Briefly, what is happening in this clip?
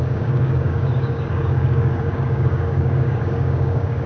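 English Electric Class 37 diesel locomotive working under power, its V12 engine giving a steady low drone as it hauls a train of wagons.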